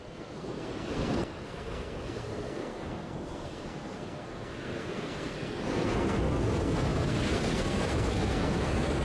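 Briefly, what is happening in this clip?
Ocean surf washing over jetty rocks, with wind buffeting the microphone.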